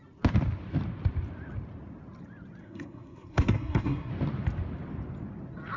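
Aerial firework shells bursting. Two loud booms, about half a second in and about three and a half seconds in, the second followed closely by a smaller bang, each dying away in a rolling echo.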